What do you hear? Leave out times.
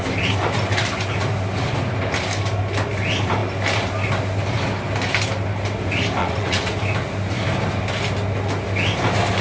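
Full-automatic double-die paper plate making machine running, a steady motor hum under repeated clicks, knocks and rattles as its two dies press foil paper into plates.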